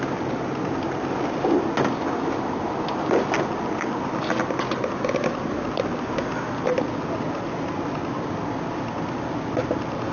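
Scattered sharp clicks and light knocks of the air filter housing and its fittings being handled and fitted onto the Weber 32/36 carburettor, about a dozen in all with a quick pair near the end, over a steady hiss. The engine is not running.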